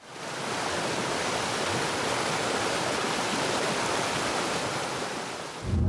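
Steady rushing of a waterfall. About five and a half seconds in, a deep bass boom swells up and becomes much louder.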